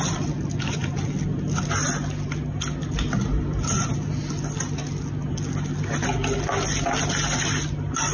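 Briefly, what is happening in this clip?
Steel spoon stirring thick, wet corn and semolina batter in a stainless steel bowl: soft squelching, with occasional sharp clicks of the spoon against the bowl.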